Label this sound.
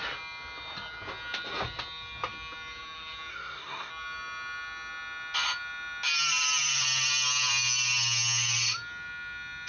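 rotary tool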